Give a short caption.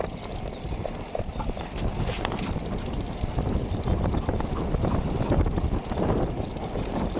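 Wind and road noise from a moving recumbent bicycle, a steady low rumble, with the paws of a young Labrador running alongside clicking on the pavement.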